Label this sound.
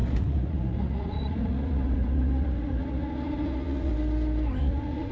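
car engine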